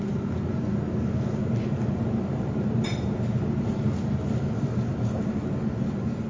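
Steady low hum of a commercial kitchen, its gas burners and ventilation running, with a light utensil clink about two and a half seconds in.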